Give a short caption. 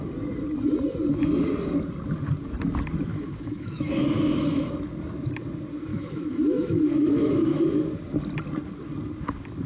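Humpback whales vocalizing underwater.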